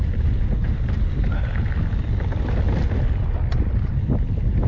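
Wind buffeting the microphone of a mountain bike camera, a steady low rumble, with a few sharp knocks and rattles as the bike rolls over rocks.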